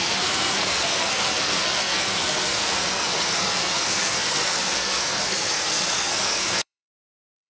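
Waterfall pouring onto rock and into a pool, a steady rush of falling water that cuts off suddenly near the end.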